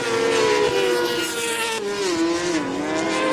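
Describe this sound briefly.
Racing motorcycle engines at high revs, several at once, their pitch climbing and dropping as the bikes accelerate and brake through the corners.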